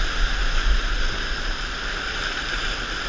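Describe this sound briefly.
Wind buffeting the microphone in gusts over the steady wash of surf breaking against sea rocks.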